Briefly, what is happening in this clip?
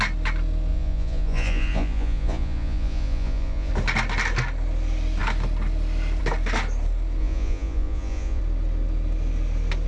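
A running engine drones steadily underneath.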